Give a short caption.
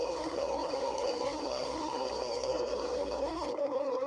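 Yamaha Midnight Star 1900's V-twin engine running steadily at cruising speed with wind noise, heard through a bike-mounted camera: a steady drone whose pitch drifts slightly up and down.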